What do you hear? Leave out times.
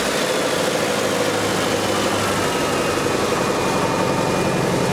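Diesel engine of a 1967 Caterpillar 955K crawler loader running steadily.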